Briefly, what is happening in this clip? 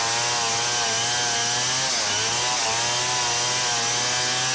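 Stihl two-stroke chainsaw at full throttle, ripping lengthwise along a log. It runs loud and without a break, its engine pitch wavering up and down as the chain bites into the cut and eases off.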